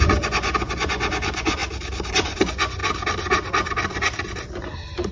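Scratch-off sticker being scratched away with rapid, regular rubbing strokes, faint and scratchy.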